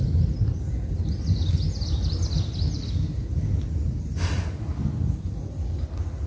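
Outdoor ambience: a steady low rumble, with a bird chirping briefly about two seconds in and a short hiss about halfway through.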